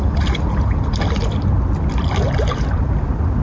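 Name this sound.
water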